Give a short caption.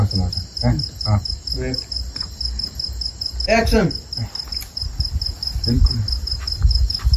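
Crickets chirping in a steady, rapid, evenly pulsed trill, with faint voices talking at times underneath.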